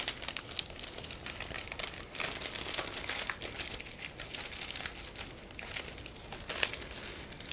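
Clear plastic bag being opened and handled, crinkling softly in a run of small crackles, with a slightly louder crackle about six and a half seconds in.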